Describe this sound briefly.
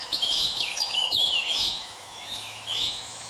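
Small songbirds singing: faint chirps throughout.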